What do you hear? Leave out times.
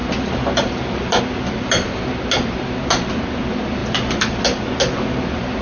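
Irregular sharp clicks and crunches of eating: metal forks tapping and scraping a glass baking dish as tortilla-chip nachos are scooped up, over a low steady hum.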